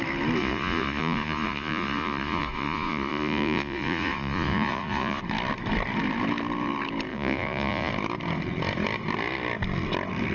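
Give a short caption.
Kawasaki KFX450R quad's single-cylinder four-stroke engine at race speed, revving up and down continually as the rider works the throttle and shifts through the gears.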